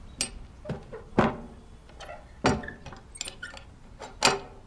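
A few scattered knocks and thumps. The three loudest come about one and a half seconds in, near three seconds and about four and a half seconds in.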